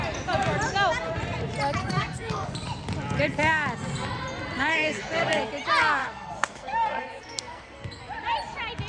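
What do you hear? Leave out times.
A basketball bouncing on a hardwood gym floor during a game, with players and spectators shouting over it in a large gymnasium.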